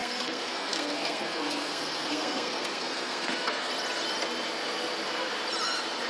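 Bras two-bowl granita machine running: a steady mechanical whir from its motors and refrigeration, with a few faint clicks.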